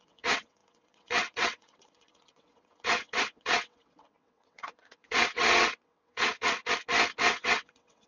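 Electric domestic sewing machine stitching in short stop-start spurts, the longest about five seconds in and a quick run of them near the end, as a seam is topstitched along the edge of a fabric border.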